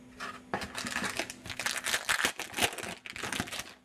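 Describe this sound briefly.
Trading-card pack wrappers crinkling and tearing open, in three longer stretches of rustling. Between them, cards click and slide against each other as they are handled.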